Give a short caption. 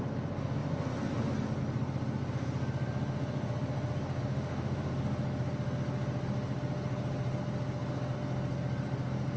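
Loaded lorry's diesel engine pulling slowly uphill in low gear, heard from inside the cab. It is a steady drone with a steady whine above it: the truck is straining under about 15 tonnes on a ghat climb.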